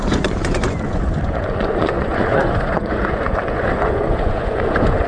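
An electric mountain bike rolling downhill over a rutted, loose gravel track: a steady rumble of tyres on stones, with many sharp rattles and clicks as the bike jolts over the ruts.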